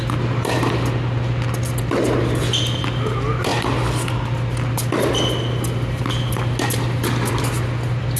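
Tennis singles rally: sharp racket-on-ball strikes and ball bounces about every one and a half seconds, with a few short high squeaks between them, over a steady low hum.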